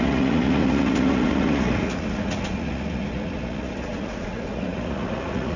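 Mercedes-Benz Citaro city bus's rear-mounted engine idling with a steady hum. About two seconds in, one strand of the hum stops and it settles a little quieter.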